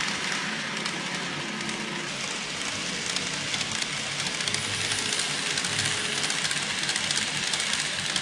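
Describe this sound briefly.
A KATO N-gauge 117 series model electric train running on the layout track: a steady rolling hiss of wheels on rail with motor whir.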